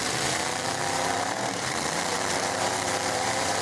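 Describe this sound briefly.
Stock pickup trucks' engines in a demolition derby revving hard as they push against each other.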